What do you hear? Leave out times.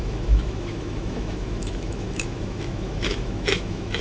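Close-miked chewing and eating mouth sounds: scattered short wet clicks and smacks.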